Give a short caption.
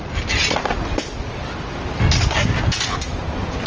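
Steel swords and steel bucklers striking each other in sword-and-buckler fencing drills: sharp metallic clinks with a high ring, coming in irregular clusters of a few strikes with short pauses between.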